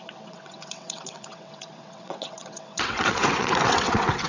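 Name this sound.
cereal bag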